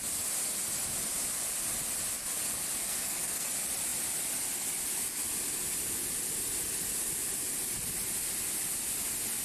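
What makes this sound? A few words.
waterfall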